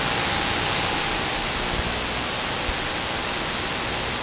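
Steady hiss of static, even and unchanging, with a faint thin tone beneath it.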